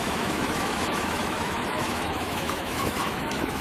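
Steady, loud machine din of a garment factory sewing floor: many industrial sewing machines running at once in a continuous drone.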